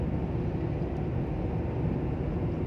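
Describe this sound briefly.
Car cabin noise while driving: a steady low rumble of engine and tyres on the road, with a faint whine above it.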